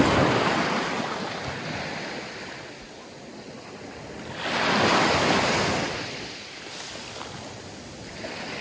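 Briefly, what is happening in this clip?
Small Mediterranean waves breaking and washing up a coarse sand beach with scattered pebbles.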